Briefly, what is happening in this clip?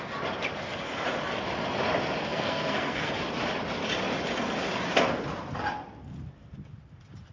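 A GMC Sierra AT4 pickup pulling an enclosed cargo trailer: a low engine hum with two brief rises in pitch.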